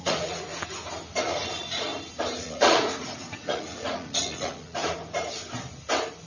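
Wooden masher pounding cooked gongura (sorrel) leaves in a steel bowl: about a dozen uneven thuds, roughly two a second, the stick knocking against the steel. The loudest stroke comes a little under halfway through.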